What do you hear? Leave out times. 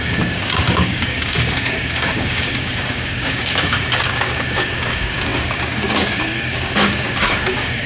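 Scattered light clicks and knocks from handling at a film editing table, over a steady background hiss with a faint high whine.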